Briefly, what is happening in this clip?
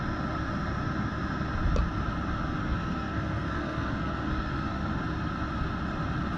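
Caterpillar C15 diesel engine of a Kenworth T800 boom truck running steadily at idle, driving the hydraulics of the Altec crane as it is operated, with a steady whine over the engine note.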